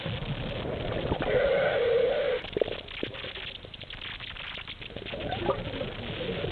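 A scuba diver breathing through a regulator underwater, exhaled air bubbling out through the exhaust valve with a wavering, bleat-like tone. One exhalation comes about one and a half seconds in and another starts near the end.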